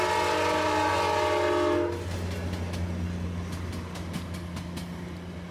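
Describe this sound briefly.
Nathan K5LA five-chime air horn on a VRE commuter train, the horn the uploader calls bad.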